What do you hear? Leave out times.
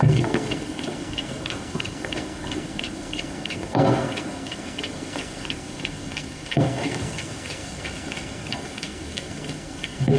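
Vintage Hermle mantel clock's mechanical movement ticking steadily, with a dozen or so louder knocks and bumps as the clock case is handled and turned around.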